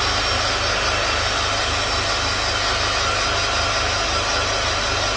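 Hair dryer blowing steadily on high, drying freshly airbrushed paint, with an even rush of air over a low motor hum.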